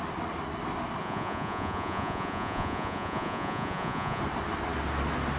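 Propane turkey-fryer burner running under the pot: a steady rushing noise as it heats the oil toward frying temperature.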